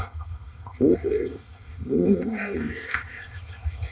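A pigeon cooing softly twice: a short coo about a second in and a longer, wavering coo about two seconds in. A single sharp click comes just after three seconds.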